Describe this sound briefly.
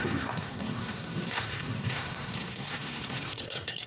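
Footsteps crunching and rustling through grass and dry ground, with scattered sharp clicks and light metallic clinks over a low steady rumble.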